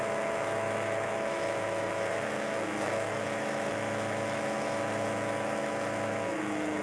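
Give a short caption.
Diesel shunting locomotive's engine running at steady revs while working a train of tank wagons.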